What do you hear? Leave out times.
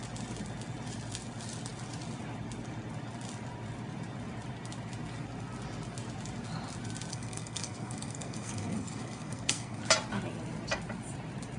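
Food sizzling quietly on a teppanyaki steel griddle over a steady low hum.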